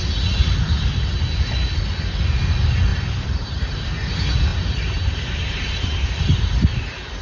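Distant freight train rolling by as a low, uneven rumble, with wind buffeting the microphone. A single sharp bump comes near the end, and the rumble eases off just after it.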